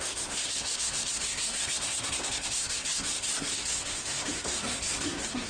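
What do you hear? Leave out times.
Scotch-Brite abrasive pad rubbed by hand over a plastic kayak hull in quick, even back-and-forth strokes, scuffing the gloss off the keel to prepare it for a keel guard patch.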